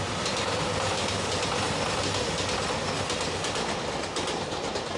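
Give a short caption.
JR Shikoku 2700 series diesel express train approaching and passing.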